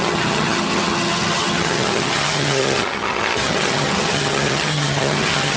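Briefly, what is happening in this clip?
Monster truck's supercharged V8 held at high revs as the truck spins on the dirt.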